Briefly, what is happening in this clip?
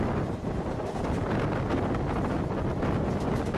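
Wind buffeting the microphone held out of a moving train, over the steady rumble of the train running at speed on the rails.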